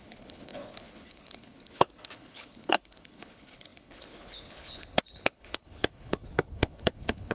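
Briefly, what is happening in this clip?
Hatchet striking concrete.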